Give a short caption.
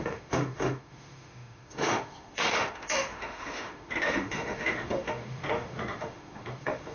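Metal frame rails and brackets of a lawn cart knocking and clattering against each other and against the cart's plastic tub as they are handled and fitted. The knocks come irregularly.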